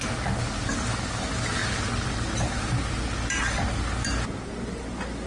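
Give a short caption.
A metal spoon stirring bodi (long beans) and tomatoes frying in a metal pot.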